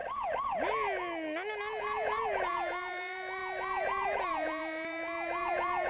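Police-style siren yelping, its pitch swooping up and down about two or three times a second, over a steady buzzing tone that drops in pitch in a few steps.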